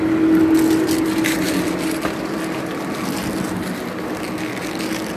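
A steady low mechanical hum, swelling a little about half a second in, with rustling and a few faint clicks.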